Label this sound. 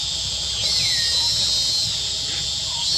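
insects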